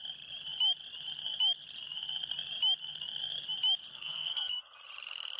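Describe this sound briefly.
Spring peepers calling.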